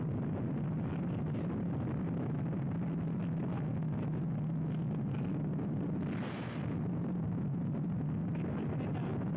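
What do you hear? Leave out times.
Motorcycle engine running at a steady cruise, with wind rushing over the microphone.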